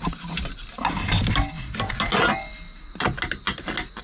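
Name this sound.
metal parts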